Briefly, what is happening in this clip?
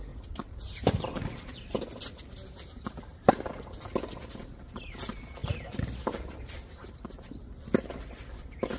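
Tennis balls struck by rackets and bouncing on a hard court during a doubles rally, with sharp pops at irregular intervals.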